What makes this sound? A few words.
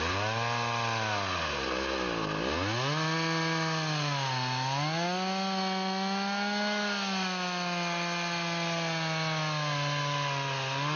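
chainsaw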